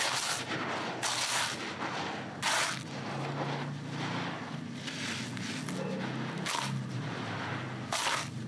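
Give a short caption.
Dry, gritty sand-cement being crumbled and scraped by hand in a tub, making a run of short gritty crunches.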